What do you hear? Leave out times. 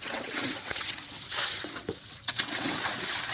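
Muddy shallow water sloshing and splashing in uneven strokes as hands work a fishing net through it.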